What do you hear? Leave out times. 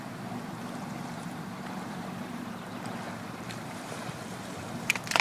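A steady low hum by the river.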